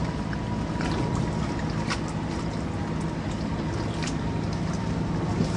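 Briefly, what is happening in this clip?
Boat engine running steadily under way, a continuous low hum, with water rushing along the hull and wind buffeting the microphone; a few faint ticks come and go.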